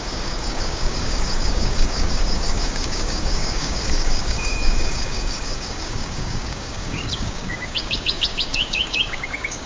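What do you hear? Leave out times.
Outdoor pond ambience: a steady rushing hiss.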